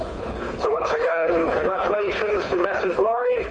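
A man's voice announcing over a public-address system, starting about half a second in, above a low outdoor rumble.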